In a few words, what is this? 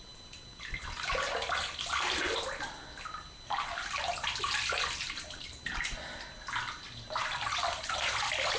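water splashing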